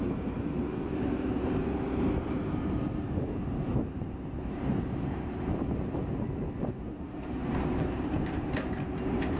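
JCB backhoe loader's diesel engine running with a steady drone as the hydraulic arm works the rear bucket. There is one sharp knock about four seconds in as the bucket strikes the pile of smashed speakers, and a few light clanks near the end.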